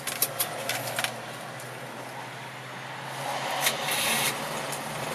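The rear-mounted four-cylinder engine of a 1992 Subaru Sambar kei truck, heard from inside the cab. It starts right up from cold with a few clicks and settles into a steady idle.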